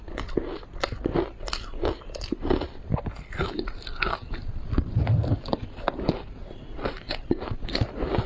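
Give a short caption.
Close-miked crunching and chewing of crushed ice coated in matcha and milk powder, eaten by the spoonful: a dense, continuous crackle of ice breaking between the teeth.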